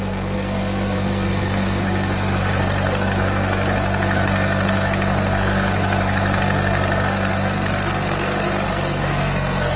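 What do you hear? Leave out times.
2014 Buick Encore's 1.4-litre turbocharged four-cylinder engine idling steadily.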